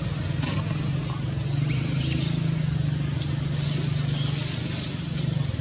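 Steady low drone of a running engine, with a few faint high chirps about one and a half seconds in.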